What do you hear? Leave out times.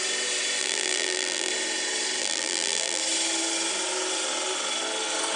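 Wood lathe running with a long wooden spindle turning against a hand-held tool or abrasive: a steady hiss of the spinning wood being worked, over the lathe's hum.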